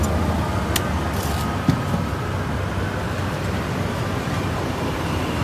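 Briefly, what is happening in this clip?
Road traffic: vehicles passing by.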